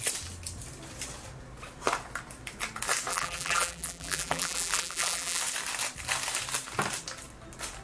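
Crinkly plastic and foil wrapping from a toy blind capsule crackling and crumpling in the hands as it is unwrapped, in irregular bursts that are busiest around the middle.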